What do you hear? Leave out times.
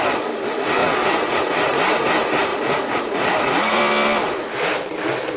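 Toyan miniature supercharged V8 model engine running and being revved up and down by hand, its pitch rising and falling several times.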